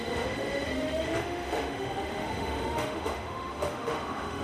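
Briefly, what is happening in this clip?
London Underground 2009 stock train: its motor whine falls in pitch as it brakes into the platform.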